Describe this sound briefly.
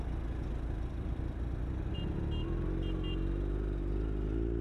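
Kawasaki Z900 inline-four with an SC-Project full-system exhaust, heard from the saddle while riding.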